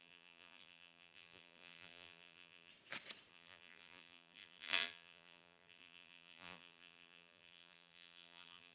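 Leafy branches rustling as they are carried and handled, in a few short brushing bursts, the loudest about four and a half seconds in, over a faint steady high-pitched background.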